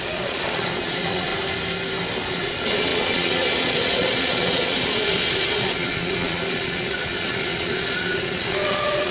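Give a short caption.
Mazak Integrex i-100ST multitasking machine milling a spiral bevel gear with a 2.5 mm end mill in simultaneous 5-axis. A steady spindle whine runs over a constant hiss. The whine drops out briefly a few times, and the hiss steps louder and softer as the cut goes on.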